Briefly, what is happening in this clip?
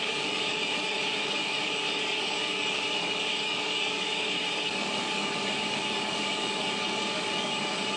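Vertical boring mill running steadily while its tool machines the bore of a large metal ring, a continuous mechanical drone with a steady high whine over it.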